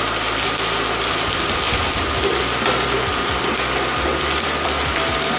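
Dried prawns, shallots and dried chillies sizzling in hot oil in a nonstick kadai as a wooden spatula stirs them. A steady frying hiss with scattered faint ticks of the spatula against the pan.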